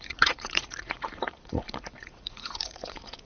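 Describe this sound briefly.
Close-miked chewing and biting of a red strawberry-shaped jelly sweet.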